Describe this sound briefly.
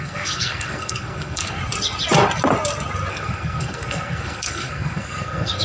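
Small birds chirping in the background over a faint steady tone.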